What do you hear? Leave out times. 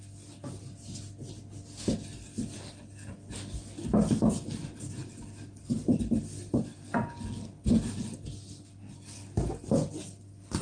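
Hands and a rolling pin working a ball of dough on a floured, cloth-covered table: irregular soft rubbing and light knocks, a few of them louder.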